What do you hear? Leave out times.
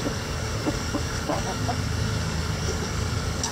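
Backyard hens clucking.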